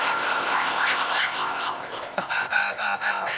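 Sitcom studio audience laughing at a joke, a dense wash of many laughs. In the second half one person's rhythmic 'ha ha ha' laugh stands out over it.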